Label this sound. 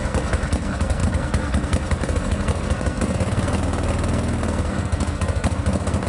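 UTV engine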